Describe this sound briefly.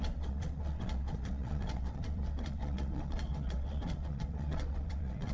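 Crown 4-4-0 coal-fired live steam locomotive under way, a steady rumble with rapid clatter of wheels on the rails.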